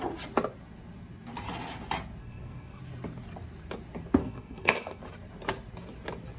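Packaging handling sounds: a clear plastic sleeve is slid off a cardboard box with a brief scraping rustle about one and a half seconds in. This is followed by a few sharp clicks and taps as fingers handle the plastic headphones in the box.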